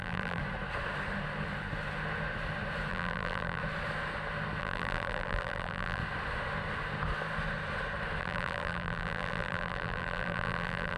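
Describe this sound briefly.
Sea-Doo jet ski engine running steadily at cruising speed, around 50 km/h, with an even pitch throughout.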